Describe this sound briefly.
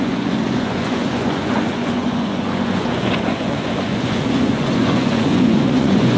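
Sea Vee center-console boat's triple Mercury 300 outboards running at speed over rough water: a steady engine drone that grows louder.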